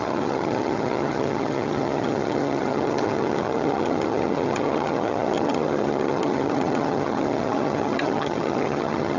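Steady road and wind noise in a moving car's cabin, with scattered light clicks and ticks from around the sunroof track, the sunroof noise being chased.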